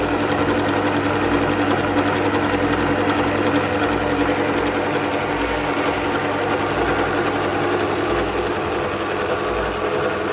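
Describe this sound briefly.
Einhell BT-BD 801 E bench drill press running with no load: a steady electric-motor hum with the belt drive and spindle turning.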